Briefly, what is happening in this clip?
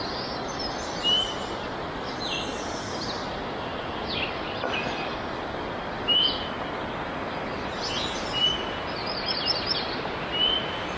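Small songbirds singing over a steady rushing background noise, with repeated rapid high trills and short chirps scattered through.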